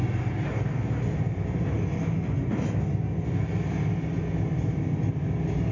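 Loud theatre speakers playing a ride film's soundtrack: a steady, dense vehicle rumble.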